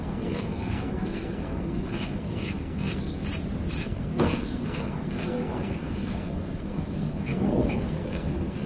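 A double-edge safety razor blade scraping through stubble on a lathered upper lip in a rapid series of short strokes, about two or three a second, thinning out near the end.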